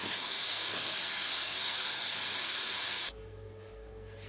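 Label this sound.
water tap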